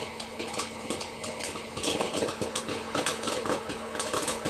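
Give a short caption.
Hot-air popcorn popper running with a steady fan hum while the kernels pop.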